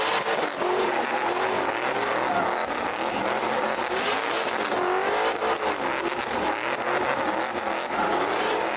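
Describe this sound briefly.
Pickup trucks doing burnouts and donuts together: engines revving up and down, over continuous tire squeal. The sound is loud and steady throughout.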